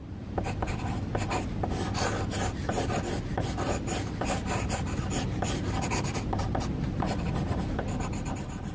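Pencil scratching on paper in quick, short sketching strokes, with a few sharper taps of the lead among them. It fades in over the first second.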